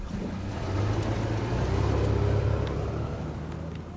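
Car engine and road noise as the SUV drives off, a low steady hum that grows louder about a second in.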